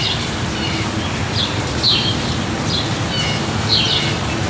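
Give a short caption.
Steady rain falling.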